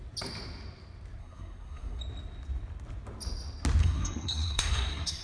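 Basketball bouncing on a hardwood gym floor, several hollow thuds that pick up about four seconds in, with sneakers squeaking on the boards in a large echoing hall.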